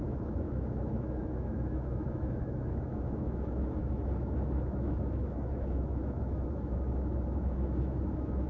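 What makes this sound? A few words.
vehicle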